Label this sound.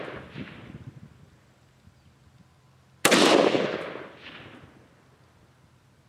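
rifle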